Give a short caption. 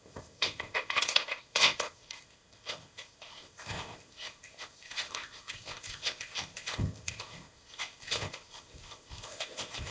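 Irregular small clicks, taps and scrapes of metal and plastic parts being handled and screwed together as the chainsaw attachment is fitted onto the angle grinder.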